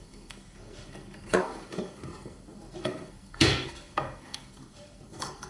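Plastic parts of a Rollei P355 slide projector's drive mechanism clicking and knocking as they are handled and pushed into place: a handful of short, separate clicks, the loudest about three seconds in.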